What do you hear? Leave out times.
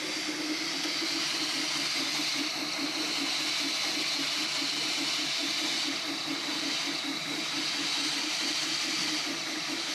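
Filament 3D printer printing: the print head's stepper motors whir in a fast pulsing pattern over the steady hiss of its cooling fans.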